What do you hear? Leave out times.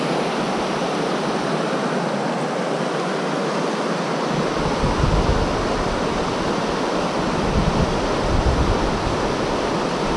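Steady rush of whitewater river rapids.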